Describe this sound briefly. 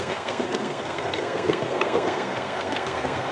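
OO gauge model train running on sectional track.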